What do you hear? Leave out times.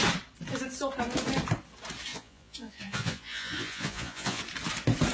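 Murmured voices and laughter mixed with repeated short clicks, knocks and crinkles of packaging being handled as a box is opened.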